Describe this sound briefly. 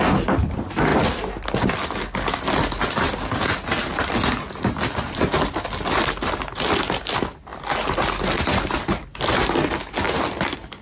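Paper gift-bag packaging rustling and crinkling as it is unwrapped by hand.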